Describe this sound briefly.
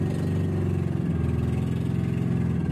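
Outrigger boat (bangka) engine running under way.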